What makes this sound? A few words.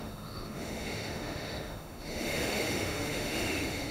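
breathing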